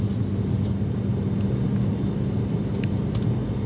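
Turboprop airliner's engines and propellers droning steadily in flight, heard from inside the cabin: a deep, even hum over a rushing noise.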